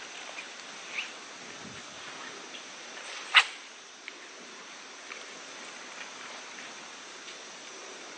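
A fishing rod swishing through the air on a cast, a single sharp whoosh about three and a half seconds in, over a steady outdoor hiss; a few faint ticks follow.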